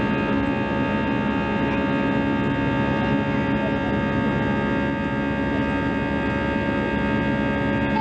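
Jet airliner cabin noise from a seat by the wing, with the engines at climb power: a steady, loud drone with several steady humming and whining tones layered over rushing air.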